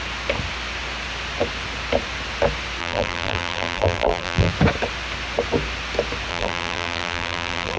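Irregular light taps and knocks, about twenty of them with uneven gaps: hands working a batch of slime and tapping its container on a tabletop.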